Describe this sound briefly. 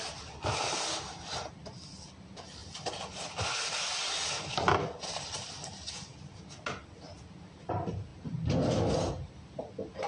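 Kitchen handling sounds: wooden cabinet doors and drawers being opened and shut, with scattered knocks and rustling.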